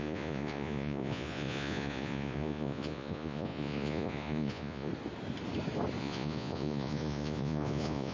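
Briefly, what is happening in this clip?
Road noise from a car driving along a city street, with wind buffeting the phone's microphone in a steady, crackly rush.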